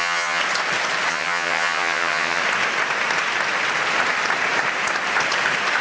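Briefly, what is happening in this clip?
Audience applauding.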